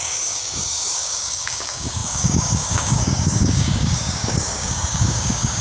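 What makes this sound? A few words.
spray paint can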